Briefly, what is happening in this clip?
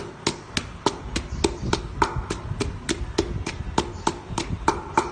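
Wooden pestle pounding papaya salad in a clay mortar.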